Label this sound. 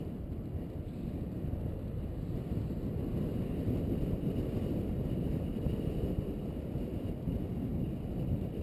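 wind noise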